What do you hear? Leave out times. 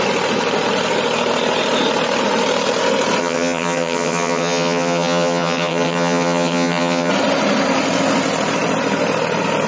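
Solis 5015 4WD tractor's diesel engine running steadily under load while pulling a tine cultivator through the soil.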